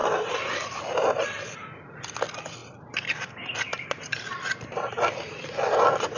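A metal spatula scraping and stirring in a metal karahi of boiling milk, with a few sharp clicks and knocks midway as date-palm jaggery is added to the milk.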